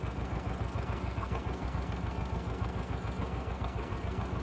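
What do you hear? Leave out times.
John Deere 630 two-cylinder tractor engine running steadily while the tractor is driven, with an even, regular exhaust beat heard from the operator's seat.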